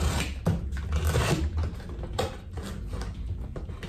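Utility knife (box cutter) slicing and scraping through the tape and cardboard of a shipping box, in short irregular scratchy strokes, with a single sharp knock near the end as the box is handled.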